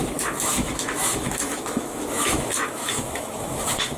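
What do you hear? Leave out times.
Kitchen knife cutting an apple into batons, the blade tapping the work surface in short, irregular clicks.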